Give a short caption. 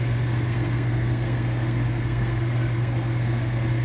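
KitchenAid washing machine running, a steady motor hum that holds even without pauses or changes.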